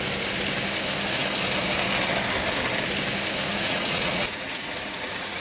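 Noodles and bean sprouts sizzling as they are stir-fried in a nonstick pan and turned with a silicone spatula, over a steady low hum. The sizzle dips for about two seconds near the end, then comes back.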